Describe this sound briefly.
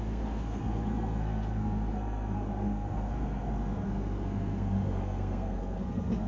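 JR 209 series electric commuter train running, heard from inside the motor car: a steady rumble of wheels on rail.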